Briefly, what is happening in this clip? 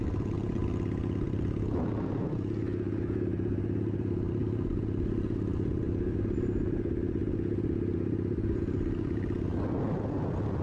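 Honda Shadow 750 ACE's V-twin engine running as the motorcycle is ridden, heard from the rider's seat.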